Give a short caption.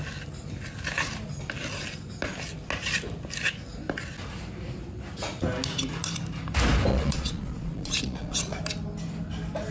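Metal spoon clinking and scraping against a glass mixing bowl while stirring flour into yeast water to make a thick dough, in many short, irregular clicks.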